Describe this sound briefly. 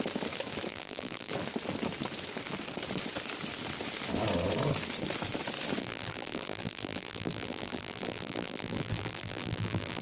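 Rain pattering steadily on tent canvas and plastic sheeting, with many small drop clicks.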